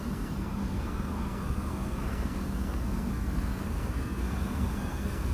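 Steady low rumble of motor-vehicle engines, with a faint steady hum running under it.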